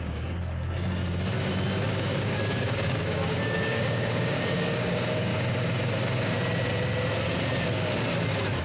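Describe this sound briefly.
Bus engine running under load on a mountain road.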